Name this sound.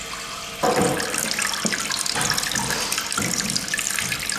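water fountain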